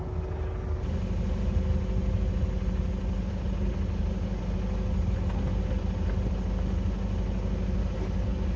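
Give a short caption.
Forklift engine idling steadily.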